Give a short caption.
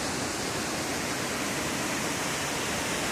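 Gjárfoss waterfall pouring into its plunge pool: a steady, even rushing of falling water.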